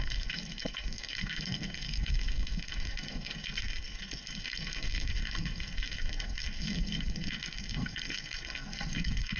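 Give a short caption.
Underwater sound picked up by a diving camera.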